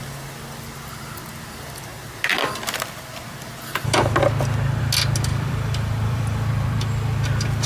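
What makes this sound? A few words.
ratchet wrench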